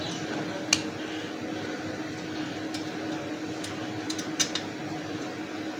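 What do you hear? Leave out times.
A few light, sharp clicks of small metal parts being handled while the inner tube's valve is fitted through a motorcycle wheel rim, over a steady low hum.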